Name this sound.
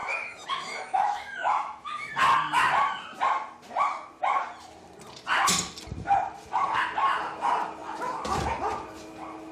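dog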